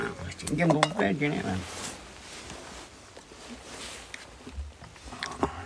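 A person speaking for about two seconds, then quiet room sound with a few light clicks and clinks near the end.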